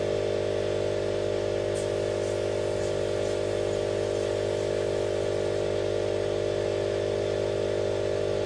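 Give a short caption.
Spray-painting equipment running steadily: a constant machine drone with a hiss of air over it.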